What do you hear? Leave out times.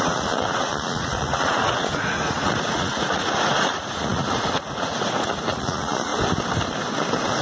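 Continuous scraping hiss and crackle of a person butt sliding down a packed snow trail, snowshoes skidding and scuffing over the snow.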